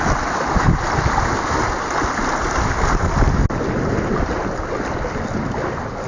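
Wind buffeting the microphone over the steady rush of water along the hull of a small trimaran sailing in a fresh breeze. The sound breaks off for an instant a little past halfway, then goes on.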